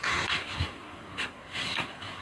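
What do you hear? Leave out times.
A sheet of paper being folded and creased by hand: irregular rustles and crisp crackles as it is bent over and pressed flat.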